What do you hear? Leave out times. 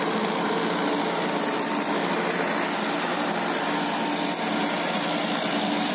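Massey Ferguson 2635 tractor running steadily under load, driving a super seeder whose rotary tiller churns maize stubble and soil as it sows wheat in the same pass.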